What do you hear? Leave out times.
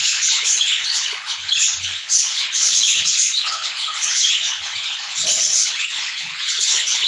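Budgerigars chirping and squawking nonstop, many short high-pitched calls overlapping into a dense chatter.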